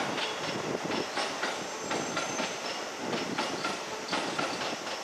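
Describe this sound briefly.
Keisei electric train wheels clacking irregularly over rail joints and points as the train pulls away, the clatter easing slightly as it goes.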